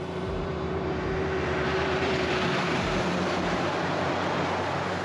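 Heavy-haulage truck towing a multi-axle low-loader with a mining haul truck aboard passes close by. Its engine and many tyres swell to a peak about halfway through, with a steady hum, then fade as it goes.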